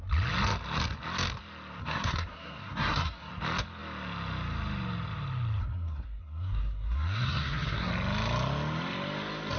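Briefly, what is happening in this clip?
Audi RS6 C7's twin-turbo V8 through an aftermarket sport exhaust, running steadily.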